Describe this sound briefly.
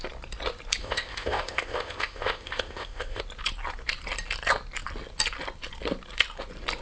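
Close-miked chewing and biting of boneless chicken feet and spicy instant noodles, with many small wet mouth clicks.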